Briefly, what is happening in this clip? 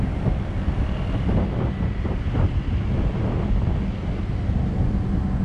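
Steady wind and road noise from a moving motorbike, the engine running under wind buffeting on the microphone.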